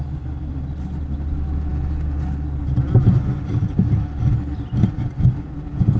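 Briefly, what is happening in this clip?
Honeybee colony humming steadily inside a wooden hive box, heard close on a small action camera, with knocks and low bumps as the camera is handled against the wood.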